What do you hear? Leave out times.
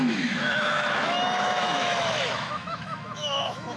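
Drag car doing a burnout: the engine is held at high revs.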